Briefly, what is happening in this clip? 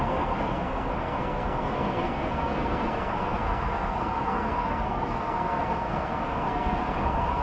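A car driving at highway speed, heard from inside the cabin.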